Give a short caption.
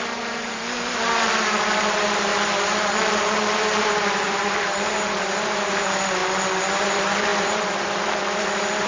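DJI Mavic Pro quadcopter's motors and propellers running in flight, heard at close range: a steady, many-toned buzzing whine.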